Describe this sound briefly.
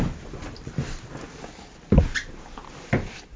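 A plastic garbage bag rustling as it is lifted and carried off, with footsteps and a few sharp knocks.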